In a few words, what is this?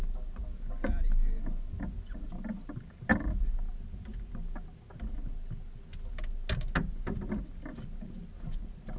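boat deck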